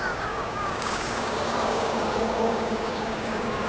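A flying insect buzzing near the microphone as a steady hum for about two seconds in the middle, with short falling bird chirps near the start and at the end.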